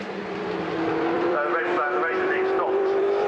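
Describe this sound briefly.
Historic Formula One car engines running at high revs as cars pass.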